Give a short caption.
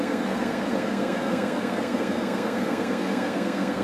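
Monzana hot-air fryer running at 200 °C, its fan blowing hot air with a steady, even hum and a faint tone in it.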